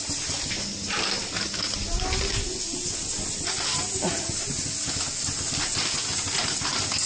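A steady hiss from the gas burner under a kadai of heating oil, with a few short crinkles and rustles as a plastic packet of gram flour is handled over the batter bowl.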